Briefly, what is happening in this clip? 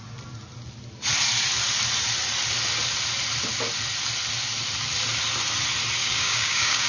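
Raw chicken pieces dropped into a hot wok of frying onion, garlic, ginger and green chilies.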